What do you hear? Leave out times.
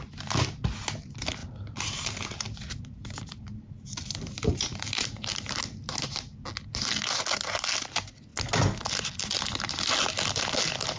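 Foil wrapper of a Panini Capstone baseball card pack crinkling and being torn open by hand.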